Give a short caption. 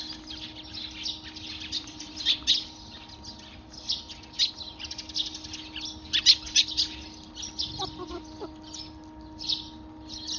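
Eurasian tree sparrows chirping, many short chirps overlapping without a break.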